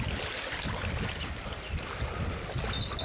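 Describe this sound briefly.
Wind buffeting the microphone on a fishing bank, an uneven low rumble.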